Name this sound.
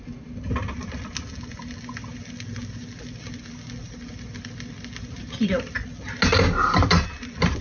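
pots and pans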